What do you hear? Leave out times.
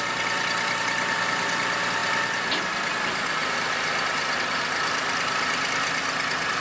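Case IH 5.9-litre six-cylinder diesel engine of a Case IH Maxxum 5130 tractor running steadily while its front loader works and the tractor moves off.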